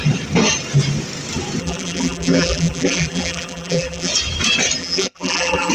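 Passenger train coach running along the track, heard from the window and doorway: a steady rolling rumble broken by irregular clacks of the wheels over rail joints. The sound drops out for a moment about five seconds in.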